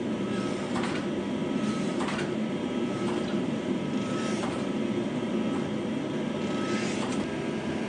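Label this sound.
hammer and anvil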